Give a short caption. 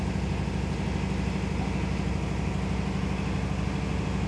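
An engine idling steadily: a constant drone with a fine, fast, even pulse.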